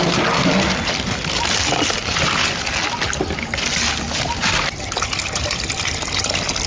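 Wet, dressed food being scooped by a gloved hand into a plastic jar, with its liquid dribbling in alongside. There are irregular small wet clicks and splats, busiest for the first five seconds and quieter after.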